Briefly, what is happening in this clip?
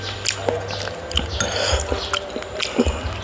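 Person eating a soft, milky dessert with a metal spoon from a ceramic bowl: chewing and mouth sounds, with the spoon clinking and scraping against the bowl in scattered sharp clicks, over a low steady rumble.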